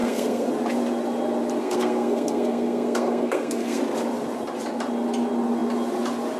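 Manual swing landing door of a DEVE hydraulic elevator: its latch clicks sharply as the door is pulled open about three seconds in, and the door thuds shut near the end. Footstep clicks, with a steady hum throughout.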